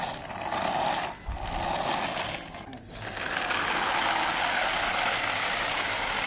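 A toy RC car's small electric motor and plastic gearbox whirring in short runs, then steadily for several seconds, with a few clicks near the end.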